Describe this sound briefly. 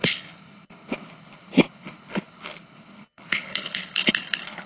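Plastic fidget pad (controller-shaped fidget toy) being clicked: runs of quick sharp clicks from its buttons and switches.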